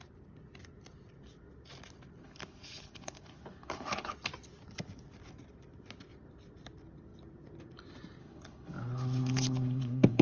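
Trading cards being handled: faint sliding and scraping of cards, with scattered light clicks. Near the end a man hums one low note for about a second, then comes a quick run of about six sharp taps, the loudest sounds.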